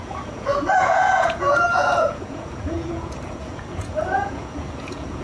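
A rooster crowing once, about a second in, a drawn-out call of about a second and a half with a short break in it. A shorter, fainter call follows a few seconds later.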